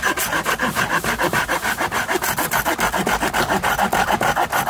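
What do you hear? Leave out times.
Hand saw cutting through a cedar branch in rapid back-and-forth strokes.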